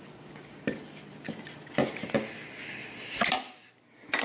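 Plastic end cap being worked off a cardboard mailing tube, with several short clicks and knocks; the loudest comes about three and a half seconds in, and a few more knocks follow near the end.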